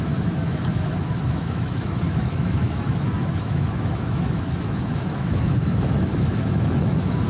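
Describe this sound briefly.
Wind rumbling steadily over the camera's microphone as the bicycle rides along at speed.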